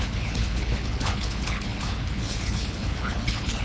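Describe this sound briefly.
German Shepherd puppies playing, with a few short, sharp yips now and then.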